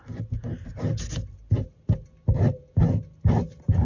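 Glue bottle being squeezed out over a paper strip, with paper handling: a series of short, sharp taps and rustles, about two a second in the second half.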